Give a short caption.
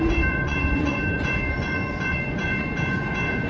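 Welded-rail train's flatcars, loaded with long ribbon rail, rolling past at walking pace: a steady low rumble with scattered short squeaks and creaks. A railroad crossing bell rings steadily throughout.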